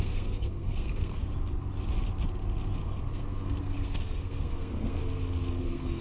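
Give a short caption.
Ferrari F430 Spider's V8 engine running steadily while cruising, with wind and road noise over the open top.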